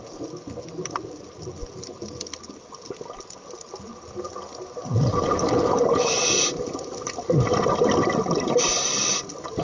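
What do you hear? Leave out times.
A scuba diver breathing through a regulator, heard underwater through the camera housing.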